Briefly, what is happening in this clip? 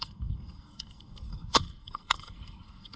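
Barra 1866 multi-pump air rifle being pumped by its pump arm: a few sharp mechanical clicks and clacks at uneven intervals.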